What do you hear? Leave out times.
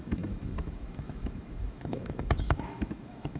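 Typing on a computer keyboard: irregular key clicks, some in quick runs.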